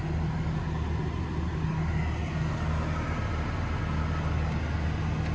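Audi S6 engine idling steadily with an even low hum, heard from inside the cabin.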